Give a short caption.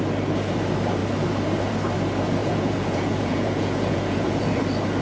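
Steady hum of an aquarium air pump, with an even hiss of air bubbling through an air-driven moving bed filter in the tank.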